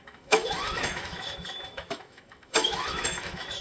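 Two pulls on the recoil starter of a Coleman Powermate 5000/6250 portable generator. Each sets off a sudden burst of cranking that fades over about a second and a half without the engine catching. This is typical of this generator, which usually needs carburetor cleaner sprayed into the carb before it will start.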